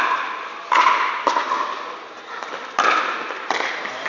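Pickleball rally: paddles striking the plastic ball, five sharp hits in a few seconds, each echoing in a large hall.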